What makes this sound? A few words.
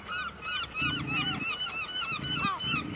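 bird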